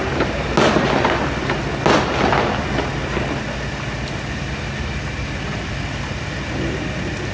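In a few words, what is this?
fireworks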